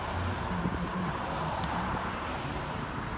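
Steady road noise of a car driving, heard from inside the cabin: an even rushing sound with a low rumble underneath.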